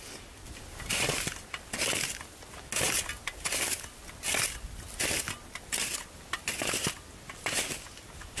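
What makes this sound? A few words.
snow shovel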